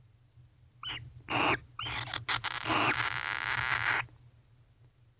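Adult barn owls calling: two short harsh calls about half a second in, then a longer harsh, hissing call lasting about two seconds that stops abruptly.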